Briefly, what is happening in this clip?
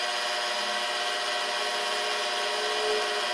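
Mini milling machine running with a small end mill in the spindle.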